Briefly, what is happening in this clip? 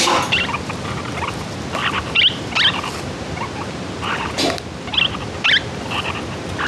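Lineolated parakeet chicks and their parent giving short, scattered squeaky chirps in the nest box.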